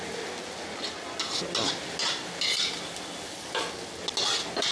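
Steel spatula scraping and stirring fried onion, green chilli, mint and whole-spice masala in a large black kadai, about eight separate scrapes over a steady faint sizzle.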